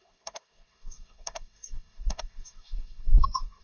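Computer mouse clicking while edges are picked and a fillet is confirmed in CAD software: a handful of short, sharp clicks, some in quick pairs, with faint low thumps beneath.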